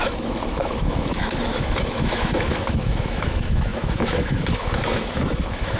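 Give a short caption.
Mountain bike being ridden over dirt singletrack, with tyres rumbling over the ground and the bike rattling and knocking over bumps.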